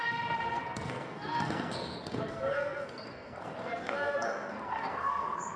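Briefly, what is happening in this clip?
Basketball game in a gymnasium: a ball bouncing on the hardwood court amid repeated knocks, and voices of players and spectators calling out, echoing in the hall.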